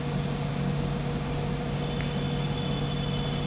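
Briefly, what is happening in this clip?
Steady low machine hum of room background noise.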